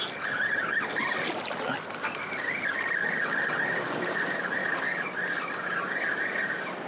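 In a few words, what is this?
fishing reel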